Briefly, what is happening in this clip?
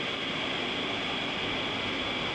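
Automatic car wash machinery working over the car, heard from inside the cabin.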